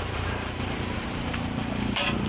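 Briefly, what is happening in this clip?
Nasi goreng sizzling in a hot wok while a metal spatula scrapes and clanks against the pan as the rice is stirred, in its final stage with sweet soy sauce added.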